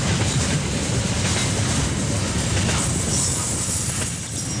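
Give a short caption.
Freight train's container wagons rolling past close by: a steady rumble and clatter of steel wheels on the rails.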